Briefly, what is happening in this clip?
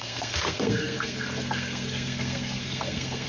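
Electric trolling motor humming steadily on a boat as water trickles and laps against the hull, with small knocks on the deck.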